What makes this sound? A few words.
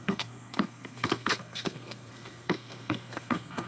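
basketball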